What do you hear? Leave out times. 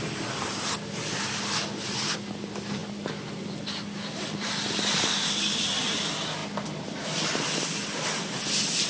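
Fabric rubbing and scuffing as a textile graphic face is pressed into the edges of a Texflex display frame, with a faint steady hum underneath.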